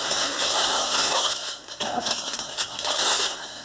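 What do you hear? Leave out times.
Small clear plastic bags of diamond painting drills crinkling as they are handled, in three bursts.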